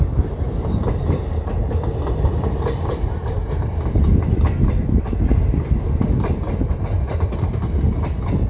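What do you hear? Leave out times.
A train hauled by twin ALCO diesel locomotives passing close by.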